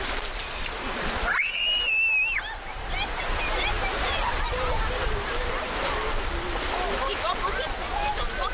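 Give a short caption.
Waves and splashing in shallow surf, with wind rumbling on the microphone and children's voices and shouts throughout.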